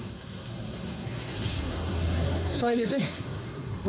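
A car driving past on a tarmac road, its engine rumble and tyre noise growing louder and peaking a little past halfway through.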